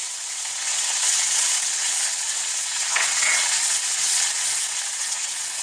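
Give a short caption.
Curry leaves and roasting dals sizzling in hot oil in a steel kadhai: a steady high hiss, the tempering (tadka) stage of the cooking. A steel ladle stirs and scrapes the pan lightly a couple of times.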